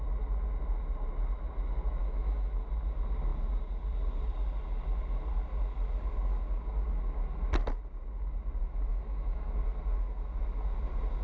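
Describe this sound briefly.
Steady low rumble of riding through a road tunnel, picked up by a handlebar-mounted camera.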